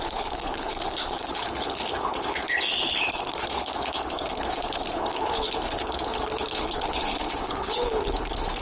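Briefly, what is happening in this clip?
Steady rush of running and dripping water with many small ticks.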